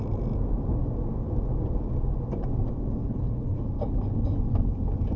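Steady low rumble of a moving car's engine and tyres on the road, picked up by a dashcam, with a few faint ticks.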